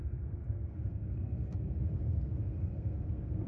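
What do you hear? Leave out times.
Steady low rumble of a passenger train running at speed, heard inside the carriage: wheels on the rails and running gear, with a few faint clicks now and then.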